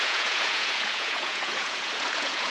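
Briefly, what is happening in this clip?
Baltic Sea waves breaking on the beach.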